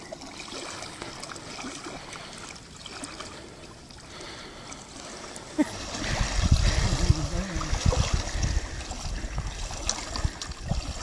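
Shallow lake water splashing and sloshing as a hooked fish thrashes at the surface and a man wades toward it. A louder low rumble comes in about halfway through.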